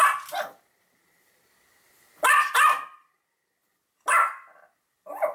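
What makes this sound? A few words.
dog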